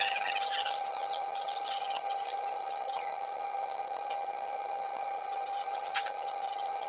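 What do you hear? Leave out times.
Steady motor hum with a high whine that holds one pitch throughout.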